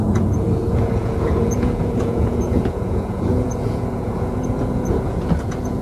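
Diesel truck engine running at low speed as the truck creeps along a ferry's enclosed vehicle deck, heard from inside the cab, with a few faint clicks and rattles.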